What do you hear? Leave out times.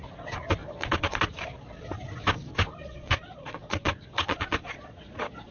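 Crinkle-cut knife chopping through raw potatoes onto a bamboo cutting board: quick runs of sharp knocks, repeated again and again as each potato is sliced.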